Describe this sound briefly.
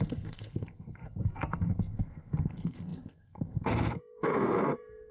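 Rustling, scraping and knocking of clothing and gear right against the microphone, with a low irregular rumble.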